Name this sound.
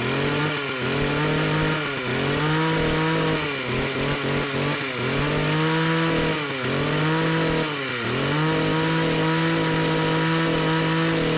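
brush cutter engine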